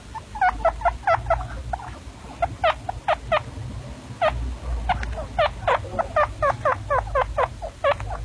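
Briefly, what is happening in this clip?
Baby chinchillas squeaking: many short, high chirps in quick runs, sometimes overlapping.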